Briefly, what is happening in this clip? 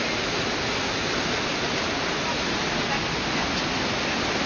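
Ocean surf washing over rocks, a steady rushing noise.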